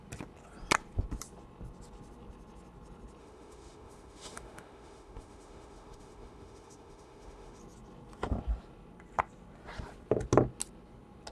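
Trading cards being handled on a stack: faint, scattered slides and taps of card on card, with a cluster of louder taps and rubs in the second half.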